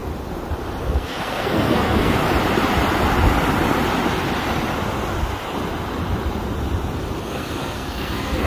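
Small waves breaking and washing up a sandy beach, with wind gusting on the microphone. The surf swells louder about one and a half seconds in, then eases off.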